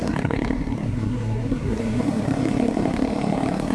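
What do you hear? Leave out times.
Honda CBR150R's single-cylinder four-stroke engine running as the bike is ridden, heard from the rider's position.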